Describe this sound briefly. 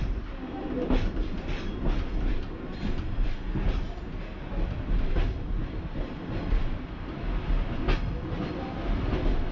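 Class 142 Pacer diesel railbus running along the line, heard from the driver's cab: a steady low rumble with frequent sharp clicks as its wheels cross rail joints.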